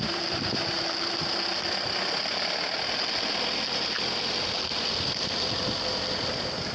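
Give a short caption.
Crickets chirring in the coastal scrub: a steady high-pitched hiss. Under it a faint steady engine hum, with a few light clicks.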